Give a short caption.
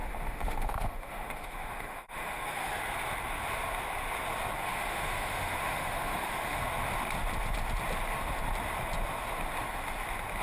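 Steady rushing and rattling noise of a mountain bike being ridden along an asphalt road, picked up by a bike-mounted GoPro: tyre and wind noise.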